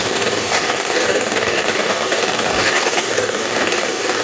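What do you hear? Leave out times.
Electric hand mixer running steadily, its twin beaters whisking egg whites in a bowl.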